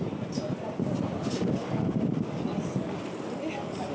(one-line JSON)
{"title": "Castro, San Francisco, CA, USA - Sunday afternoon @ Castro and 16th.", "date": "2012-09-30 16:26:00", "description": "At the corner of Castro and 16th is a colorful hangout. Outside seating for Twin Peaks bar, and nudists congregate to socialize in the flamboyant Castro neighborhood.", "latitude": "37.76", "longitude": "-122.44", "altitude": "48", "timezone": "America/Los_Angeles"}